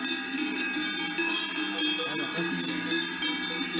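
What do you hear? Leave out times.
Many large cowbells hung on the necks of a herd of cows clanging together as the cattle walk past, a continuous dense jangle of bells at many different pitches.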